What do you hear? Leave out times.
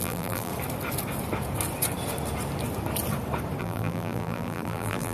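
Puppies panting as they play-wrestle and push a ball about, with scattered scuffing clicks and a few brief low sounds.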